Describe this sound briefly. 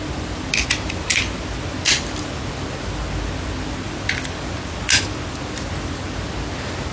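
Plastic Lego bricks clicking as pieces are pressed and snapped together by hand: a handful of separate sharp clicks spread through a quiet background, two of them louder than the rest.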